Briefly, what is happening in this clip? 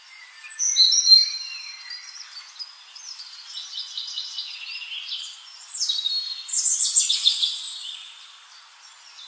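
Birds chirping and singing: a busy run of short high calls and trills.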